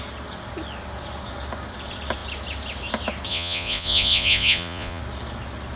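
A small songbird singing in a tree: scattered chirps and short falling notes, then a loud fast run of falling notes about four seconds in.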